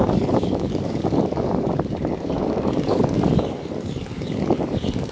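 A boat engine running steadily, a loud continuous drone with a flickering, rushing texture.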